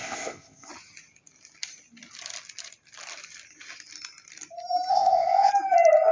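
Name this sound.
dog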